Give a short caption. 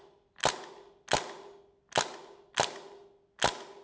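Crosman DPMS CO2 blowback BB rifle firing semi-automatic.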